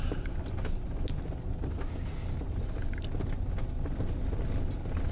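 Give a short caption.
Low, steady rumble of a vehicle driving slowly over an unpaved dirt road, with scattered knocks and rattles.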